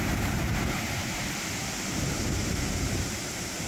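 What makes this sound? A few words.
wind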